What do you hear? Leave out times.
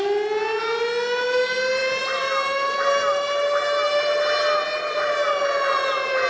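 A siren winding up.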